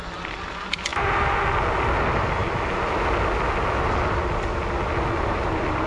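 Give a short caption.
Riding noise from a fat-tyre e-bike: wind rushing over the microphone along with the hum of the wide tyres rolling on pavement.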